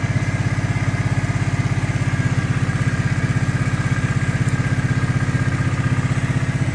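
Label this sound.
motorcycle engine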